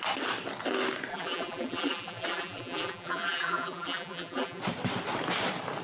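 Cheetos Puffs being crunched and chewed close to the microphone: a run of crisp crunches, about two a second.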